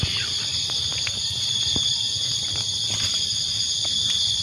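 A steady, high-pitched chorus of insects shrilling in several pitches at once, with a few faint ticks and rustles as hands dig through loose soil and dry grass.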